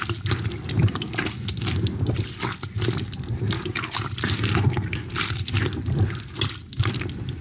Stirring Mud in Bucket by Hand - Foley
Moving my hand around in the mud
bucket, Five, gallon, mud